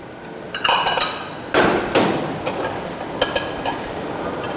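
Glassware and a metal inoculating needle clinking and tapping as a glass Petri dish and its lid are handled: a quick cluster of sharp clinks about a second in, then single clinks a little before two seconds, just after two and around three and a half seconds.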